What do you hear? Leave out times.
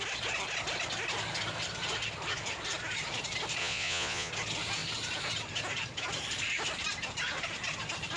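Many birds calling at once: a dense, unbroken chatter of short calls.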